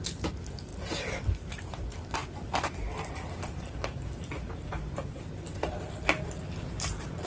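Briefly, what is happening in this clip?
Close-miked eating: irregular wet chewing and mouth smacks, with sharp little clicks scattered throughout, as a rice meal with fried sides is eaten.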